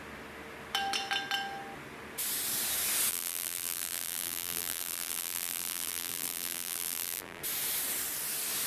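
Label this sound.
spray gun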